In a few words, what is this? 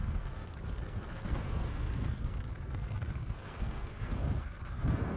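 wind noise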